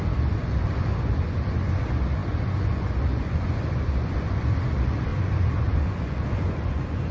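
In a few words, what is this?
train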